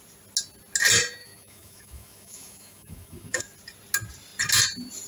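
Valve spring compressor on a motorcycle cylinder head being wound off, giving a few sharp metallic clicks spaced roughly a second apart, the loudest about half a second in, as the valve spring is let up onto the collets.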